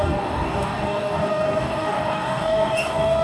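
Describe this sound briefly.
Kawasaki C151 metro train's traction motors whining as it runs between stations.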